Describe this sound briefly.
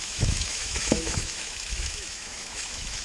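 Mountain bike rolling along a leaf-covered forest singletrack: a steady hiss and crackle of tyres over dry leaves.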